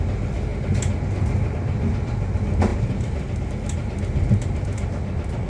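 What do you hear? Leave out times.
Inside an Alexander Dennis Enviro400H hybrid double-decker bus while it runs: a steady low rumble, with a few short rattles and knocks from the body.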